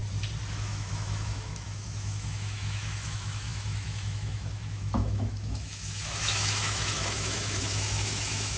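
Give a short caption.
Palappam batter sizzling steadily in a hot appam pan, with a few light knocks.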